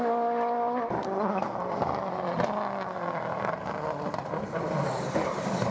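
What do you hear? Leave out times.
Rally car engines at full throttle, one car after another. Each climbs in pitch through the revs and drops back at every upshift.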